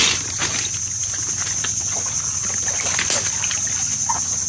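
Steady high-pitched insect buzz, with rustling and scattered sharp snaps and clicks as someone moves through mangrove branches and roots over mud.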